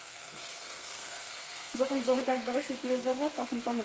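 Pigeon meat in a spicy masala sizzling in oil in a frying pan while it is stirred and turned with a spatula, a steady hiss with a few faint ticks. A voice comes in about halfway through.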